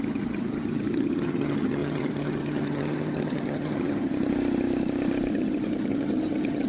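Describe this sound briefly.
GP123 engine of a 2.2 m SebArt Miss Ultimate model biplane running, its pitch stepping and gliding up and down with the throttle as the plane taxis and takes off.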